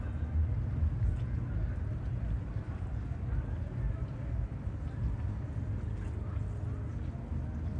Insel der Jugend, Berlin, Deutschland - at the river Spree, weekend city hum
at the river Spree bank, Insel der Jugend (youth island). city hum, party boats, light waves. a typical summer weekend ambience river side. actually not very pleasant.
(Sony PCM D50, DPA4060)
18 July 2015, 22:40